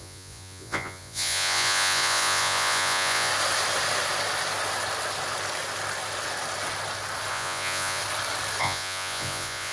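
Hot sugar syrup poured onto ghee-roasted moong dal in a hot pan: a loud sizzle breaks out suddenly about a second in and slowly dies down as it is stirred. A short knock comes just before the sizzle and a sharp one about two-thirds of the way through.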